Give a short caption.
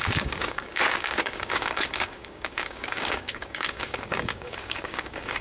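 Clear plastic bag crinkling as hands work it open: irregular crackling throughout.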